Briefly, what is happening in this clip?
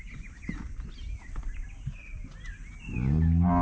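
Cattle mooing repeatedly.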